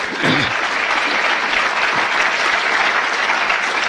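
An audience applauding in a hall. The clapping builds within the first half second and then holds steady.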